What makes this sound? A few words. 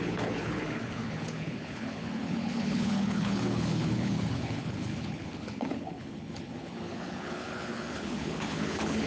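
traffic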